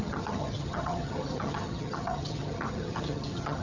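Table tennis rally: the celluloid ball clicking off the paddles and bouncing on the table, about three hits a second in an uneven rhythm.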